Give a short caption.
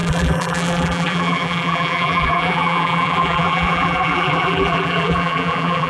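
Bombardier Talent 2 (class 442) electric multiple unit pulling away, its traction inverters whining in several tones that climb steadily in pitch as it gathers speed.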